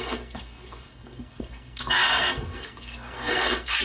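Three short breathy sounds from a person's mouth and nose, the loudest about two seconds in.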